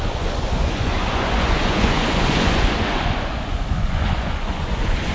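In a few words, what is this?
waves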